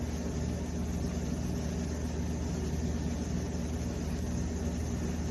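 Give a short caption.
A steady low mechanical hum that holds unchanged throughout.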